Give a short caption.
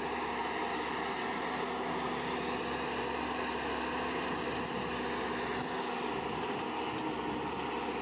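Volvo crawler excavator's diesel engine running steadily under working load while the machine digs out a tree stump, with a few held tones that drift slightly in pitch.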